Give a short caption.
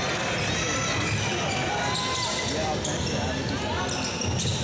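A basketball dribbled and bouncing on a hardwood court, with repeated short strikes, heard in a large gym over a steady wash of indistinct voices.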